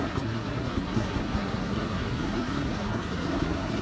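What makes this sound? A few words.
diesel engine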